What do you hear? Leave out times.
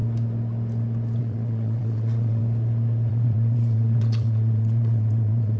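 Steady, loud low electrical hum with a fainter tone an octave above, unchanging throughout. Faint chewing and mouth clicks from someone eating a burger sit over it.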